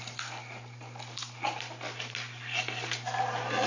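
A crisp hazelnut wafer cookie is bitten and chewed, with the wrapper crinkling now and then, over a steady low hum. There is a short vocal sound near the end.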